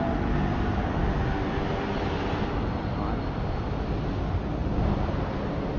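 Road traffic at a wide crossroads: a steady mix of passing vehicles' engines and tyre noise with a strong low rumble.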